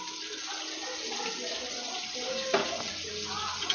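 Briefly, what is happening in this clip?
Soya chunks sizzling as they fry in oil in an aluminium kadai, a steady hiss with a few sharp clicks.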